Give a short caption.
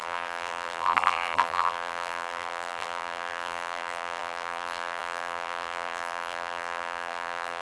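A steady faint hiss.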